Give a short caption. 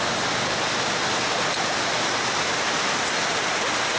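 Ocean surf breaking and washing up a sandy beach, a steady, even rush of whitewater with no single crash standing out.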